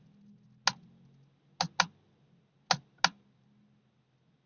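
Five sharp clicks at uneven intervals, two of them coming in quick pairs, like keys being pressed, over a faint low hum.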